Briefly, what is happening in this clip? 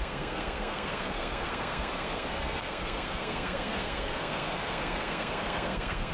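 Steady rushing hiss of a waterfall's falling water.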